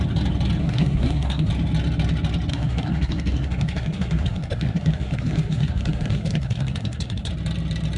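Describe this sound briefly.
Classic Plymouth muscle car's engine idling loud through its dual exhaust.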